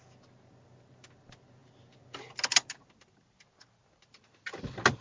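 Sounds inside a parked car as someone gets out: a faint low hum, a cluster of sharp clicks and rattles near the middle, then a loud thump about four and a half seconds in as the car door is unlatched and pushed open.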